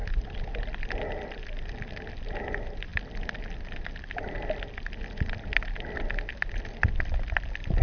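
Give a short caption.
Underwater water noise picked up by a submerged camera.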